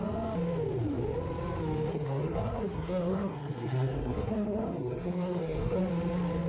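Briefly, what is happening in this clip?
Whine of small electric motors: a loud, buzzing pitched tone with overtones whose pitch wavers up and down all the time.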